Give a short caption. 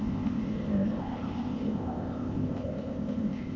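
A filament 3D printer running: a steady motor-and-fan hum with short whining tones from its stepper motors that shift in pitch as the print head moves.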